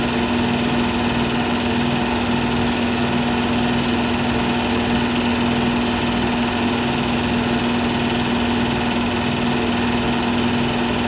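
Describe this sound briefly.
16mm film projector running: a steady mechanical whirr with a constant hum and a faint, even flutter underneath.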